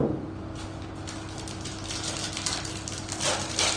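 Foil wrapper of a trading-card pack crinkling and tearing as it is pulled open by hand, a dense crackle that grows louder in the second half.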